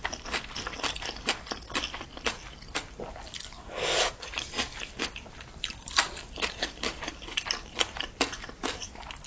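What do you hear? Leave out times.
Close-miked chewing of a mouthful of bibimbap mixed with raw julienned radish salad and spring-cabbage geotjeori: a continuous, irregular run of wet crunching and crackling mouth sounds.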